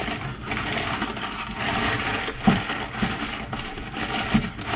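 Packing paper rustling and crinkling as items are wrapped by hand, with a few short knocks of objects set down on the counter.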